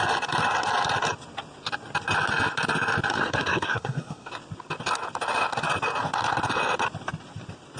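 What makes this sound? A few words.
nuts on threaded rod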